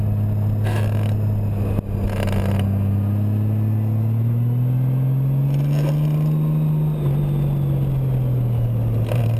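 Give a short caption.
Honda Gold Wing motorcycle engine heard from the rider's seat, its note rising and falling again and again as the throttle is rolled on and off through the curves.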